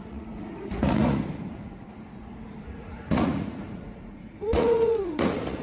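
Aerial fireworks shells bursting overhead: five sharp bangs, one to two seconds apart, each trailing off in a rolling echo. A short tone that rises and then falls sounds with the third bang.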